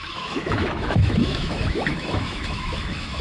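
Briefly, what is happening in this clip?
Wind gusting on the microphone and water slapping against the hull of a small boat drifting at sea.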